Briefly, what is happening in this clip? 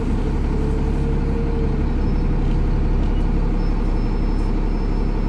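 Cummins ISCe six-cylinder diesel of a Dennis Trident 2 double-decker bus running under way, heard from inside the passenger saloon.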